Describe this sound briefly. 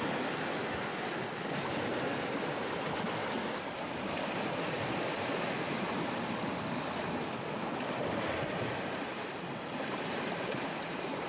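Baltic Sea waves washing onto a sandy shore: a steady rush with some wind.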